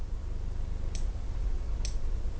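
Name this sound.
computer mouse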